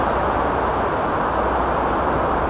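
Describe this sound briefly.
Steady wash of sea surf on a beach, an even rushing noise with a low rumble beneath it and no single waves standing out.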